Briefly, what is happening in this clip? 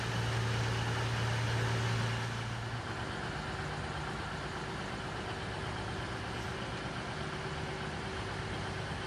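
Diesel train engine idling steadily.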